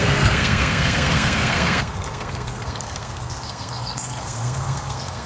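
Tracked armoured vehicle's engine and tracks running loudly with a steady low hum. About one and a half seconds in, the sound drops off abruptly to a fainter engine hum, with faint high chirps over it.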